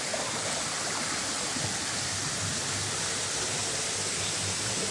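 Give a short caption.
Rocky creek swollen and muddy after heavy rain, its water rushing steadily over and between boulders.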